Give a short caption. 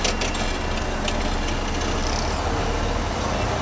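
Steady engine and road noise heard inside a moving vehicle's cabin, with a few light knocks scattered through it.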